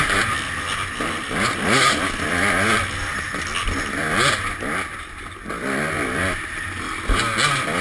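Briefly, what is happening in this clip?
Dirt bike engine revving up and falling back over and over as it is ridden hard along a trail, heard from a helmet-mounted camera with a rush of wind noise. Two sharp knocks come in the later part.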